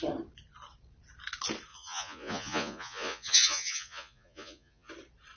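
Cassava chips being bitten and chewed: a run of irregular crisp crunches, loudest about three seconds in.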